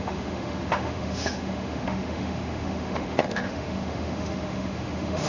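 Vehicle engine idling with a steady low hum, with a few light clicks and knocks over it.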